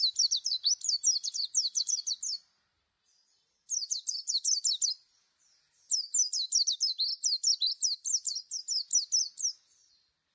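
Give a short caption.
A caged white-eye (pleci dakun) singing.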